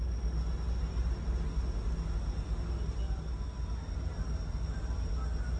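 Steady low rumble of a passenger ship's engines and machinery heard on board, with a faint steady high whine above it.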